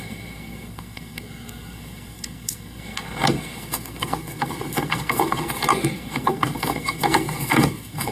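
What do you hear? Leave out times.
Screwdriver driving the two small screws of a light-switch cover plate.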